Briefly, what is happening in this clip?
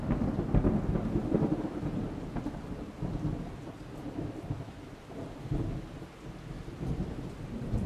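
Thunder.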